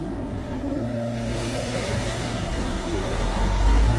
Oude Kerk, Zoetermeer
church organ, traffic
Zoetermeer, The Netherlands, 13 October 2010